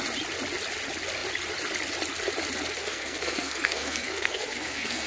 Soundscapes > Nature
At the Creek-Nature Sounds tr2(2)
This sound captures the ambiance soundscape of the creek with water flowing over rocks and faint birds chirping in the background.